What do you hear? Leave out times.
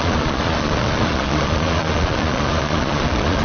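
Ocean surf breaking on the shore.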